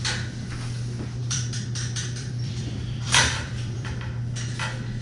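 Scattered light clicks and knocks of a bicycle rear wheel being worked free of the frame, with one sharper knock about three and a half seconds in, over a steady low hum.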